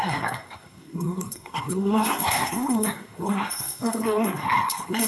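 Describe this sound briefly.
Small dogs growling in play as they wrestle: a string of short growls, each rising and falling in pitch, coming in bouts with brief pauses.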